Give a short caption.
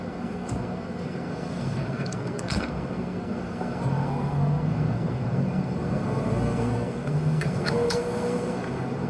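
Scattered small sharp clicks and taps of metal atomizer parts being handled, as the deck and top cap of a rebuildable dripping atomizer are worked on, over a steady low hum.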